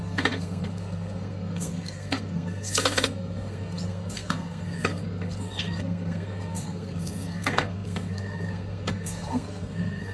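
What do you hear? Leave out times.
Vacuum roller handpiece of a body-contouring machine running against skin.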